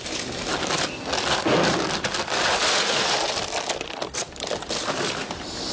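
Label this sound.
plastic wrapping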